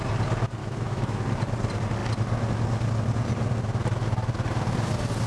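A crab boat's engine runs with a steady low drone, under a haze of wind and rough-sea noise.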